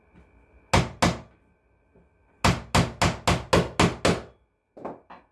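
Small hammer knocking on the wooden retaining strip inside the top of a wooden box: two blows, then a run of seven quick blows at about four a second, then two softer knocks near the end.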